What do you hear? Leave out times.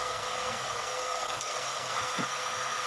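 Table saw ripping a large wooden panel.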